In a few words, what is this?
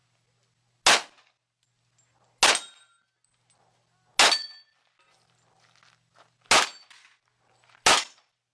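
pistol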